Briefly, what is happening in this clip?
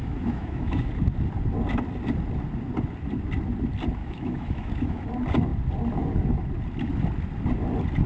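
Heavy wind buffeting on the microphone of a camera mounted on a racing sailing dinghy, mixed with water rushing past the hull as it sails fast through chop. Occasional sharp ticks are heard throughout.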